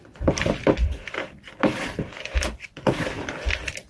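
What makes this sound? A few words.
spatula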